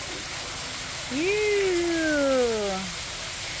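Steady rush of an artificial waterfall pouring into a shallow pool, with water splashing. A little over a second in, a voice gives one long drawn-out call that slides down in pitch.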